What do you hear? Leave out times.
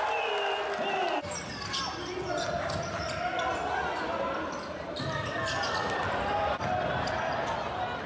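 Game sound heard from the stands at a college basketball game in a reverberant gym: crowd voices and a basketball dribbling on the court.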